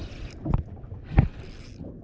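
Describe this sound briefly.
Water slapping against the hull of a small boat, with wind on the microphone and a few sharp knocks.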